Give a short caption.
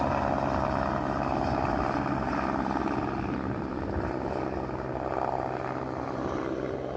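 Twin-engine turboprop plane taxiing, its propellers droning steadily.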